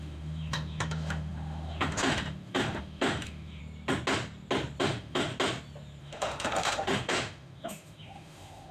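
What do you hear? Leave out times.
Chain and guide bar of a Stihl 070 chainsaw being handled and fitted by hand, engine off.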